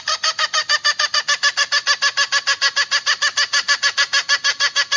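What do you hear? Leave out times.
A junglefowl hen calling to attract a rooster.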